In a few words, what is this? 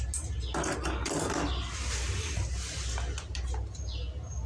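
plastic tube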